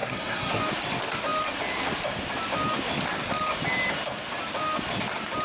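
WPM-09JE2 automatic wire cutting and stripping machine running through its cycle: short motor whines from the feed rollers and sharp clicks from the blades, repeating about every three-quarters of a second as it cuts and strips each length of wire.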